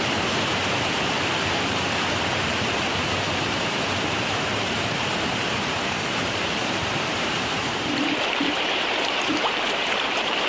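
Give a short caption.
Fast woodland stream rushing and splashing over rocks and small cascades, a steady full rush of water that shifts slightly in tone a few times.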